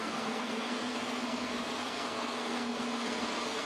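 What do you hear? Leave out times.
Jet airliner engines running at low taxi power: a steady rushing noise with two steady humming tones under it.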